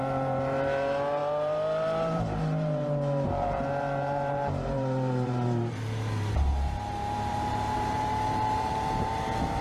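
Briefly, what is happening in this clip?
Lamborghini Aventador V12 engine pulling hard through the gears, its pitch climbing and dropping back again and again with each shift and change of throttle along the road.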